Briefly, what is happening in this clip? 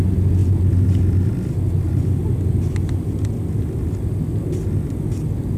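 Fast passenger ferry's engines droning as it passes offshore.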